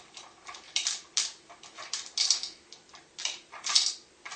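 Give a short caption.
A plastic cat-food puzzle toy being worked by cats.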